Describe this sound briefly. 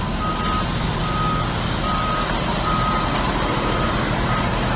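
Backup alarm of a fire truck beeping steadily at an even pace while the truck reverses, over the low hum of its idling diesel engine.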